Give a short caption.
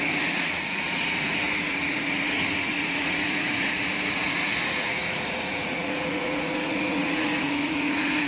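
Cordless electric fabric scissors running steadily while cutting thick mat material: a constant motor whine with a hiss from the cutting blades.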